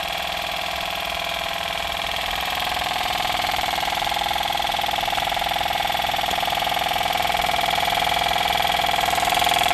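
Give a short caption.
Homemade tin-can Stirling engine running.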